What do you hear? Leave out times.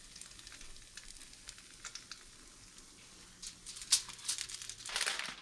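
Grated cheese sizzling in a hot frying pan under a grilled cheese sandwich.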